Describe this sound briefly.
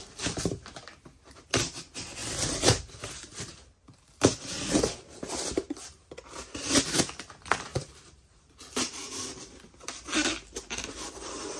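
Pro-Tech TR-3 folding knife's MagnaCut blade cutting through glued double-wall corrugated cardboard: a long run of irregular tearing, scraping cuts with sharp snaps in between.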